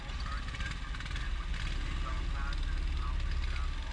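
Go-kart engines running, with a heavy low rumble of wind buffeting the onboard microphone and voices faintly in the background.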